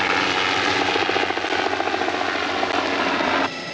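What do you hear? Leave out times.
Helicopter flying overhead, its rotor beating in a fast rhythm, growing louder and falling in pitch as it passes.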